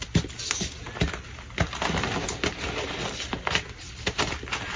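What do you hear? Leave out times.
Dyed dark blue BSN gym chalk being crumbled and crushed by hand: a continuous crackly crunching full of small sharp cracks.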